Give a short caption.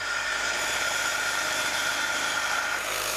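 Milwaukee Super Sawzall cordless reciprocating saw with a Diablo Steel Demon carbide-tooth thick-metal blade cutting through a 3/8-inch steel I-beam. It makes a steady, loud rasping with a high ringing tone.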